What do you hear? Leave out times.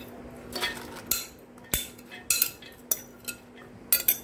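A glass bowl clinking and knocking against a metal pressure cooker as marinated mutton and soaked chana dal are tipped into it.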